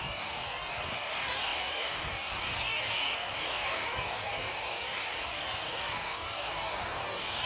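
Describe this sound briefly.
Twin-turboprop ATR airliner on final approach, its engines and propellers giving a steady drone.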